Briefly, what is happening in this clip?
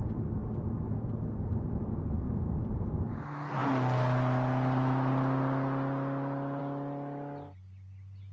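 2015 Subaru WRX's turbocharged 2.0-litre flat-four running through a COBB stainless steel 3-inch turbo-back exhaust.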